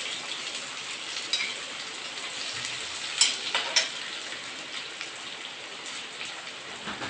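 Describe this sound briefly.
Sliced onions sizzling in oil in a metal kadai, frying until they brown.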